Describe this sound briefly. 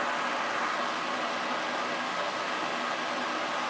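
Steam locomotive No. 70 of the Dollywood Express standing and letting off steam in a loud, steady hiss.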